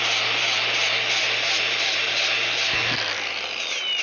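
Cordless angle grinder running against a steel excavator boom, grinding the paint off down to bare metal ready for welding. It is a steady grinding hiss over the motor's hum, with a faint pulse about four times a second, and it eases slightly near the end.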